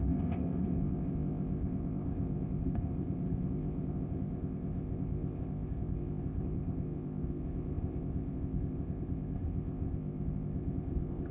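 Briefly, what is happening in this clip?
Steady drone inside an airliner's cabin in flight: engines and airflow making an even, unchanging rumble.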